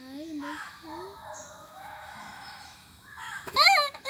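Birds calling in the background, with a short wordless hum from a person at the start and a burst of laughter near the end.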